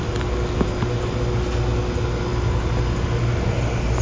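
Steady low hum and hiss of room tone, with a few faint small clicks about half a second to a second in.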